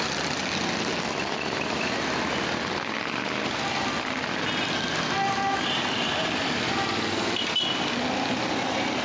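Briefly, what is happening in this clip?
A procession of motorcycles, mostly Harley-Davidson V-twins, riding past one after another with engines running steadily.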